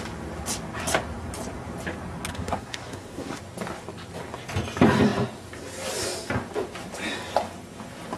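A series of scattered clicks and knocks, like things being handled in a small room, with a louder knock about four and a half seconds in followed by a brief hiss.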